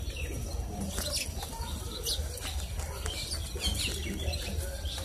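Sparrows chirping at a feeder: many short, scattered chirps with no steady rhythm, over a steady low rumble.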